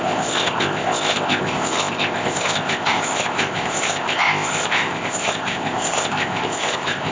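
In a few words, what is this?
printing press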